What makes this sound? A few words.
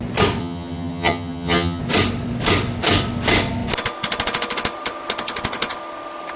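bearing driver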